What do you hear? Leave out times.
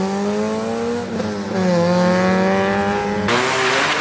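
Peugeot 106 1600 rally car's four-cylinder engine driven hard at high revs, the pitch rising and falling sharply again and again as the car climbs.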